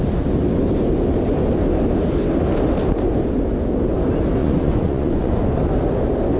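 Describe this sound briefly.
Wind rushing over the camera microphone in wingsuit flight: a loud, dense, low rumble.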